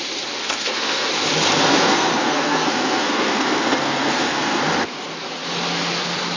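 Car and street traffic noise: a steady hiss over a low engine hum. It drops suddenly to a quieter hiss about four and a half seconds in.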